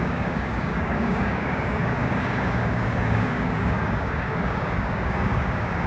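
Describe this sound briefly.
Steady low rumble of a twin-engine jet airliner's engines as it climbs away after takeoff.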